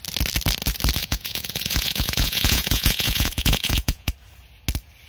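Korsar-4 firecracker going off as a dense run of rapid crackles over a hiss for about four seconds, throwing sparks, then a few separate pops near the end.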